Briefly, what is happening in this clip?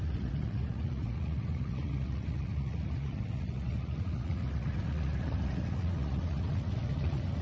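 Several Harley-Davidson motorcycles' V-twin engines idling together, a steady low rumble.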